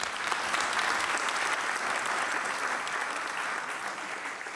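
Audience applauding: many hands clapping, swelling in the first second and then slowly tapering off.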